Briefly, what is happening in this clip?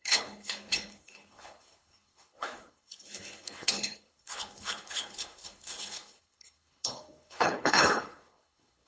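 Hand tools knocking, tapping and clinking against the metal of a motorcycle rear shock absorber as it is dismantled, in irregular bursts with short ringing tails.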